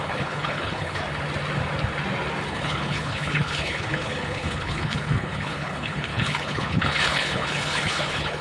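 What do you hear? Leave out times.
Diesel engines of Kobelco hydraulic excavators running steadily, with scattered knocks of rock on rock.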